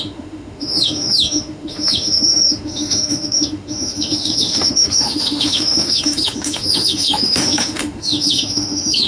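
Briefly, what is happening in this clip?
Baby chicks peeping.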